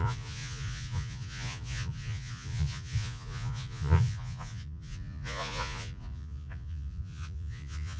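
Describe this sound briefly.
A hand packing and smearing hydraulic cement into a chiselled-out crack in a concrete pool wall: a continuous gritty rubbing and scraping with small clicks, and a few soft knocks.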